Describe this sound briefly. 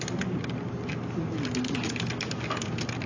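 Fast, continuous typing on a Logitech computer keyboard: a rapid, irregular run of key clicks.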